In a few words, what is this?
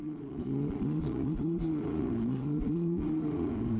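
car engine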